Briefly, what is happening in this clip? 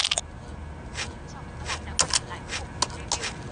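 Laptop keys being pressed.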